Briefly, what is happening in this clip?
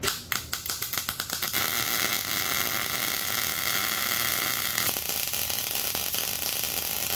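MIG welder running one long continuous bead on steel.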